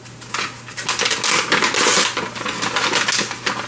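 Plastic snack pouch crinkling and rustling in irregular crackles as it is handled and opened to take out a cluster, busiest about one and a half to two seconds in.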